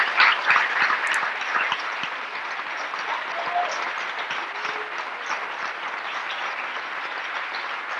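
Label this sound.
audience applause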